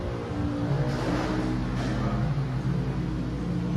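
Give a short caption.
A motor vehicle engine idling nearby, a steady low hum.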